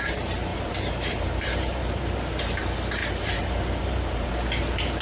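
Metal utensils scraping and clinking against a stainless steel saucepan as diced garlic is stirred into a butter sauce, with irregular sharp clinks every half second or so over a steady low hum.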